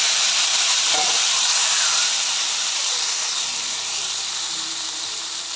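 Loud sizzling of a hot-oil tadka (tempering of whole red chillies, garlic, curry leaves and cumin) poured onto karhi. The sizzle drops sharply about two seconds in and goes on more quietly.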